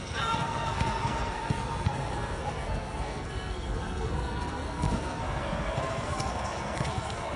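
Volleyball rally inside an air-supported dome: the ball struck and thumping a few times, with players calling out and short shoe squeaks on the court.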